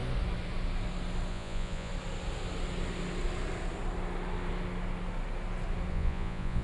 中山區興亞里, Taipei City - walking on the Road
walking on the Road, Traffic Sound
Please turn up the volume a little. Binaural recordings, Sony PCM D100+ Soundman OKM II